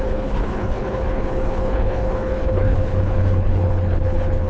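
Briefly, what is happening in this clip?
Roof-mounted LED light bar on a Jeep Wrangler TJ humming steadily in the airflow at highway speed, heard inside the cabin over engine, tyre and wind noise. Sound isolators fitted to the bar take away about 90% of the noise but not all of it.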